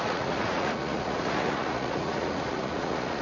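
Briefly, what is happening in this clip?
Steady rushing noise of a Multiplex Easystar model plane in flight, as heard on its FPV audio: wind rush over the airframe and its electric pusher motor and propeller running under power.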